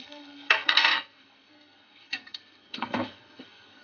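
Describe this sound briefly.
A spatula scraping and knocking against the side of a metal pot while stirring minced beef frying in oil, in three bouts.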